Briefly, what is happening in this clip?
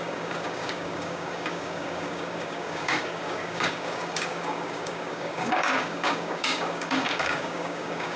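Irregular small metallic clicks and clinks of a screwdriver and Phillips-head screws being taken out of the motherboard in a Dell Optiplex 745 small-form-factor steel case.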